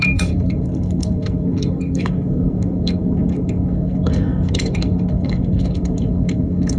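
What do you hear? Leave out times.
Small metal carburetor parts and screws clicking and clinking as they are handled and fitted by hand.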